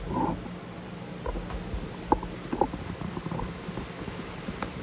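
Handling noise from a phone being moved about: a low rumble on the microphone with scattered light knocks and clicks, over a faint steady hum.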